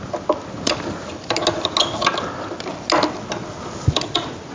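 Plastic wiring connectors of an outboard's regulator rectifier being worked loose and unplugged by hand: a scatter of small clicks and ticks, the sharpest about three seconds in.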